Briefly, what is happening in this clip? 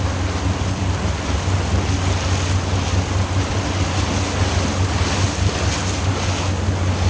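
Wind buffeting the microphone over the steady low drone of a small boat's engine, continuous and unchanging.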